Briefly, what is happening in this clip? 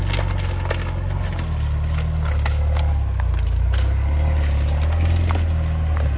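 Jeep Wrangler engine running low and steady as it drives off-road, with repeated crackling and snapping of dry reed stalks and brush under the tyres.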